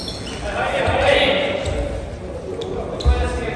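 A basketball bouncing a few times on a wooden gym floor, the loudest bounce a little over three seconds in, echoing in a large hall.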